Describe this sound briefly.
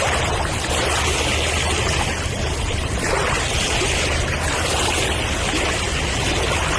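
Sea waves washing onto a rocky shore.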